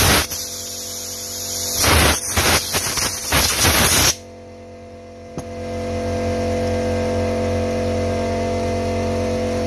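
Compressed air hissing in several short, loud blasts as the ports of a brake booster pump are blown out, stopping abruptly about four seconds in. About a second later a steady hum with several fixed tones takes over.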